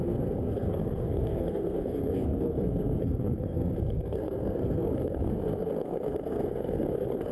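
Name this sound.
skateboard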